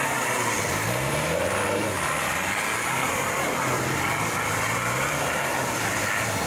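Off-road 4x4's engine revving up and down several times as it works through a river crossing, over a steady rush of churned water.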